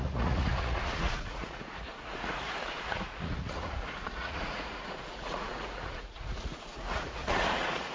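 Skiing at speed: wind buffets the microphone in low rumbling gusts, strongest about half a second in, while skis hiss and scrape over snow, with a louder swell of scraping near the end.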